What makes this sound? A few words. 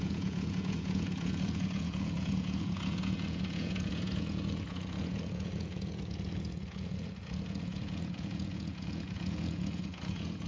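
motorcycle engine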